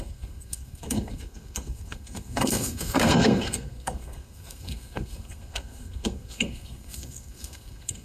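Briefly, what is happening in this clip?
Small metal parts clicking and clinking as a bolt is worked by hand into the front knuckle and brake caliper of an ATV.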